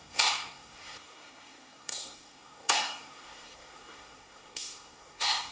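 Small magnetic balls snapping together and against the magnet-ball mat: five or six sharp metallic clicks at irregular intervals, some followed by a brief clatter.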